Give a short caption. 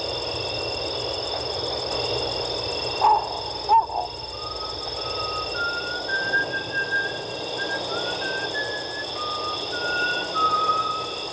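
Night-time tropical ambience: a steady high insect trilling over a soft hiss.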